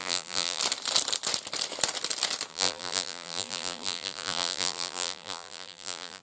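Clear cellophane packaging crinkling as hands handle it, a dense run of fine crackles that stops abruptly near the end.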